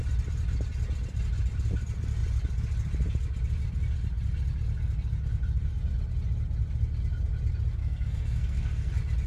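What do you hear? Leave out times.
An engine idling steadily, a low, even hum.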